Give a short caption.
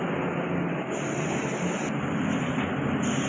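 Steady rushing air noise of a gravity-feed paint spray gun running on compressed air, broken by a couple of sudden short breaks.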